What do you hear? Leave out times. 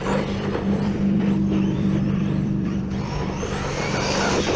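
Brushless 6S RC monster truck driving hard over loose dirt. Its motor whines up and down and its tyres throw dirt in several loud passes.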